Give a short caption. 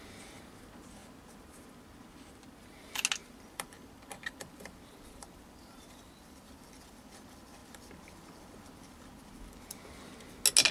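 Small steel parts being handled on a bench: scattered light clicks and taps.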